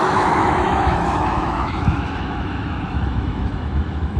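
Road traffic: a passing car's tyre and engine noise, loudest in the first second and easing after, over a steady low rumble.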